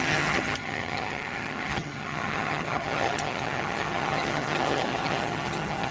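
Steady rushing wind noise with a low rumble underneath, from strong gusty wind near a tornado, and one sharp knock about one and a half seconds in.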